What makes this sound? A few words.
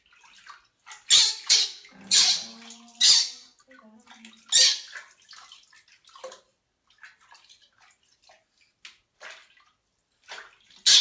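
sink water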